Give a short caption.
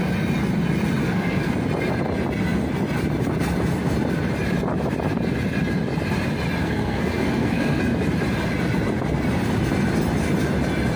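Freight train of open gondola wagons rolling past close by: a steady loud rumble of steel wheels on rail, with clatter from the wheels and a thin high steady squeal riding over it.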